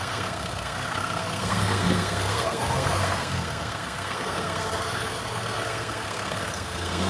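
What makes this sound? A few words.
tractor engine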